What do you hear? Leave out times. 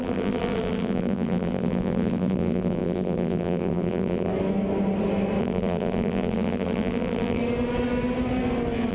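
Stadium stock car engine at racing speed, heard on board.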